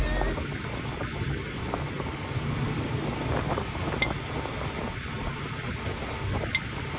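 Wind buffeting the microphone: a loud, uneven rumble with a rushing hiss over it.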